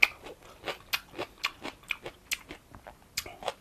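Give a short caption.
Close-miked chewing of a mouthful of rice and fish curry: many sharp, crunchy clicks from the mouth.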